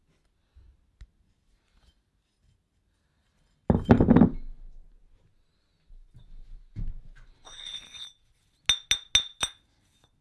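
A rusty iron weight plate set down on a cloth-covered bench with a dull thunk about three and a half seconds in, followed by softer knocks. Near the end, two iron weight plates are knocked together four times in quick succession, each a sharp ringing metallic clink.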